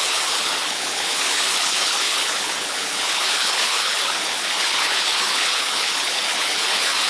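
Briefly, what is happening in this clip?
Pressure washer spraying through a Ryobi rotary surface cleaner pushed over wet concrete.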